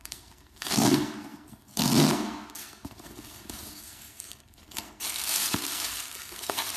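Packaging being torn open by hand: two loud rips about a second apart, then steady crinkling and rustling of wrapping from about four and a half seconds in.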